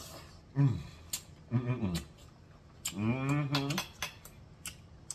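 Close-up eating sounds from a man eating spaghetti with a fork: a slurp of noodles at the start, then sharp clicks of the fork on the plate and mouth noises while chewing. Three hummed 'mmm' sounds of enjoyment come through the chewing, the longest about three seconds in.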